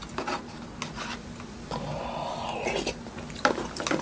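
A person chewing food quietly, with scattered soft mouth clicks.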